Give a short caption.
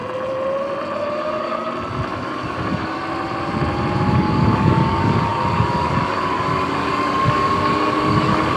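Sur-Ron X electric dirt bike's motor whining as it rides.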